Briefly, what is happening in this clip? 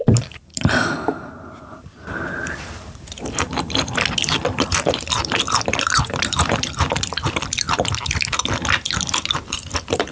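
Close-miked chewing of raw tuna sashimi.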